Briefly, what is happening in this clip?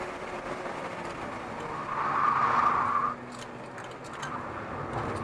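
Mitsubishi Lancer Evolution VIII's tyres squealing through corners, on old, hardened slick tyres.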